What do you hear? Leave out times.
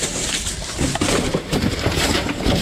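A flattened cardboard box being swung open and folded into shape by hand.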